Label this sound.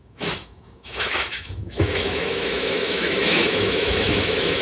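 faucet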